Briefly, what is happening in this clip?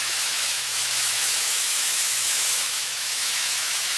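Hand-held hose spray nozzle misting water over seed trays.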